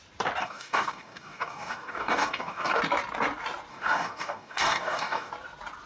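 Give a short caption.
Bicycle tire and inner tube being worked off and on the rim by hand.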